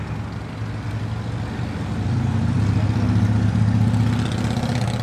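A motor vehicle's engine running with a low, steady note, growing louder about two seconds in and easing slightly near the end.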